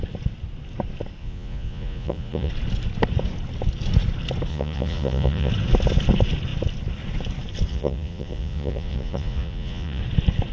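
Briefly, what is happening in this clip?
Mountain bike riding down a dirt flow trail: a steady rumble of tyres on dirt, with frequent knocks and rattles from the bike over bumps.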